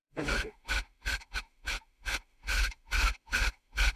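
Electric tufting gun punching pink yarn into stretched primary tufting cloth while a letter is filled in. It runs in short bursts, a little over two a second, starting a moment in.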